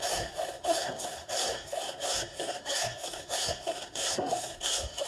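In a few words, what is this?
frame saw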